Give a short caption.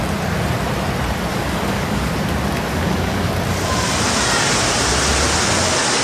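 Steady hiss of heavy rain and rushing floodwater.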